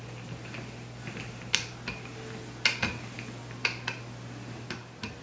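Light, sharp clicks and taps of a plastic cookie cutter being handled and set down on a floured countertop, mostly in pairs about a second apart.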